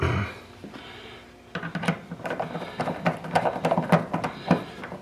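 Irregular small metallic clicks and taps of a screwdriver and wire ends at the terminal screws of an electric water heater's heating element, starting about one and a half seconds in and coming several times a second.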